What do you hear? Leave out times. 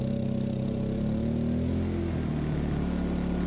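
Honda EU2000i inverter generator's single-cylinder engine running without its air intake.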